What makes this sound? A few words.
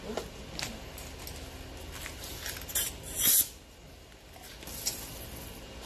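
compressed air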